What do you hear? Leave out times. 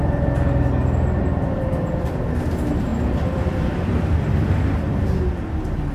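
Mitsubishi Fuso LKG-MP37FKF city bus heard from inside: its diesel engine and drivetrain running, falling in pitch as the bus slows.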